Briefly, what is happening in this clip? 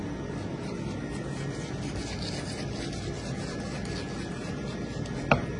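A steady low rumble of background noise.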